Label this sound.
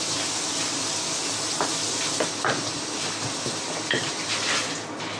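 bearing parts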